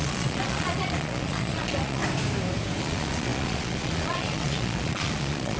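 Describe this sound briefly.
Steady low background hum.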